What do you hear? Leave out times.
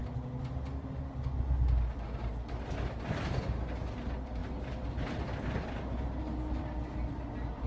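City bus driving, heard from inside at the front: a deep engine rumble whose note rises and falls as the bus speeds up and slows, with occasional sharp clicks and rattles.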